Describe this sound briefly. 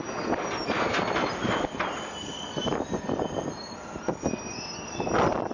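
Scrap metal being handled by a material handler's orange-peel grapple and fed to a shredder: continuous clattering and screeching of metal on metal with many high squeals.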